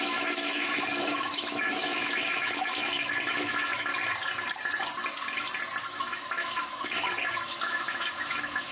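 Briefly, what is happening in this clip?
Toilet flushing: water rushes out suddenly and loudly.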